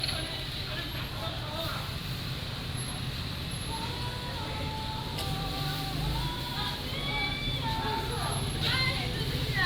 長濱村, Changbin Township - A small village in the morning
A small village in the morning, In the side of the road, Traffic Sound, Market, in the Motorcycle repair shop